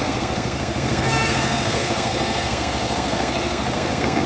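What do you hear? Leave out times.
Homemade band sawmill running steadily, its band blade ripping through a teak log to slice off boards.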